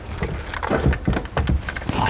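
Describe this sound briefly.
Irregular knocks, clunks and rattles of a steering column being worked loose and lifted out from under a truck's dashboard.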